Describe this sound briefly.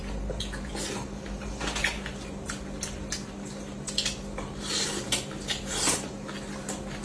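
People eating fruit at a table: irregular wet squishes, smacks and small clicks of fruit being peeled, bitten and chewed, over a steady low hum.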